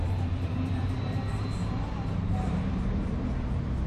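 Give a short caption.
Street traffic: motor vehicle engines running and passing.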